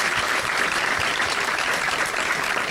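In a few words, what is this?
applause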